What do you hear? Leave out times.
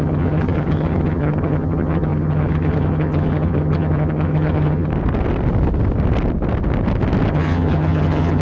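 Strong winter wind buffeting the camera microphone on open river ice.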